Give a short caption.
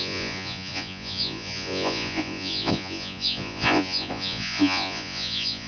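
Radish leaves and soil rustling and crackling as hands work through the plants and pull radishes up.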